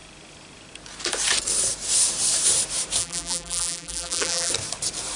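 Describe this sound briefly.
Cardstock being handled and slid across a craft mat.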